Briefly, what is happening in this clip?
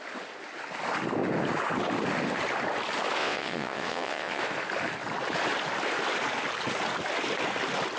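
Sea water rushing and splashing at the bow of a ketch under sail, coming in uneven surges, with wind on the microphone.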